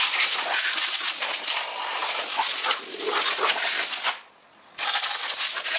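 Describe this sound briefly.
Compressed air hissing from a blow gun, clearing metal swarf off the lathe.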